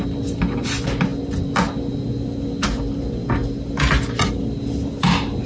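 Light scattered taps and soft handling noises of hands working dough on a wooden pastry board, with one sharper knock about four and a half seconds in.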